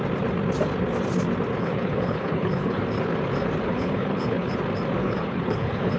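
Steady background noise with faint high ticks repeating a few times a second.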